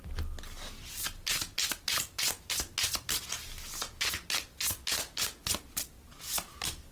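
Tarot cards being shuffled by hand: a run of quick, crisp card slaps and clicks, about three a second, which stops shortly before the end.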